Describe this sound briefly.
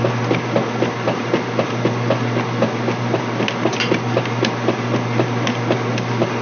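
KitchenAid direct-drive top-load washer agitating a load.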